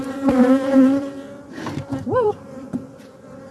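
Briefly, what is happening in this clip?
Honeybee colony buzzing steadily from the opened hive.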